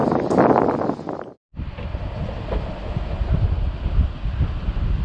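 Wind buffeting the camera microphone: a loud, gusty rush for about two seconds, then a brief cut to silence, followed by a quieter, steady low wind rumble.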